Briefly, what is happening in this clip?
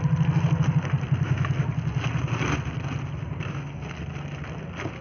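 Clear plastic wrapping crinkling and rustling in irregular crackles as a boxed power tool is handled and pulled out of its cardboard carton.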